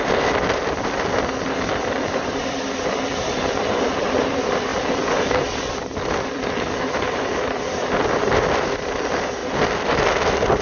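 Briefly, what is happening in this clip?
Marine travel lift's engine and hydraulic drive running steadily with a humming whine as it lowers a yacht in its slings toward the water.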